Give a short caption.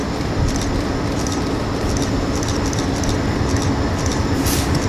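Amtrak diesel passenger locomotive approaching slowly, a steady engine drone that grows gradually louder. Faint high clicks come now and then.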